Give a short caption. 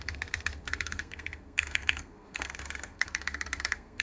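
Hex 3C mechanical keyboard with lubed, Cherry-topped JWICK Black linear switches on a full FR4 plate and DCX keycaps, typed on in quick bursts of keystrokes with short pauses.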